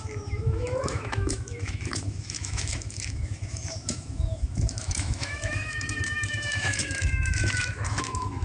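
Scattered, irregular sharp taps and rustles as freshly caught fish flap on the dry bank and are picked out of a cast net by hand.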